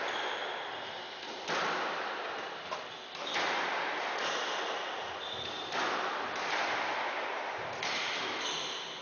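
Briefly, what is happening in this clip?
Squash rally.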